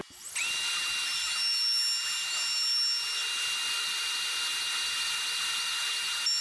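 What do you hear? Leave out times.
A CNC router's spindle runs with a high-pitched whine while the bit cuts a circular pocket in wood, and a shop vacuum draws through a nozzle beside the cutter.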